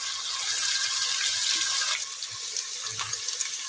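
Sliced onions sizzling in hot ghee in a steel pot as they fry toward golden brown: a steady hiss that thins a little about halfway through.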